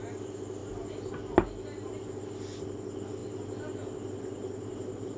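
Steady high-pitched whine over a low hum, with one sharp knock about one and a half seconds in.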